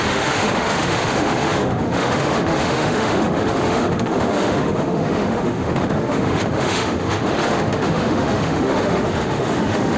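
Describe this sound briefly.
Strong wind rushing over the microphone of a camera held above the roof of a moving Chevrolet D20 pickup, with the truck's engine and road noise running underneath. Loud and steady throughout.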